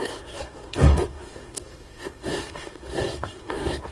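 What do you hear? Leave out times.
TOPS XcEST Alpha knife blade shaving a wooden stick into kindling curls, in irregular scraping strokes down the wood.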